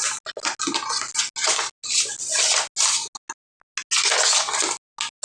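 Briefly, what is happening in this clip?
Paper rustling and pages turning by hand in a handmade junk journal.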